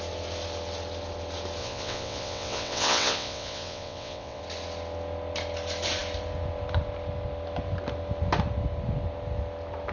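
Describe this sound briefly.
Plastic and metal wall-fan parts being handled and fitted together, the motor housing set onto the wire rear guard, giving scattered clicks and knocks. A steady hum runs underneath throughout.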